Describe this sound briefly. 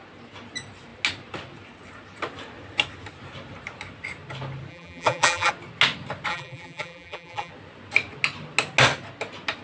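Craft knife cutting a circle in an LED TV backlight reflector sheet, guided round a plastic stencil hole: an irregular run of small scratches and sharp ticks.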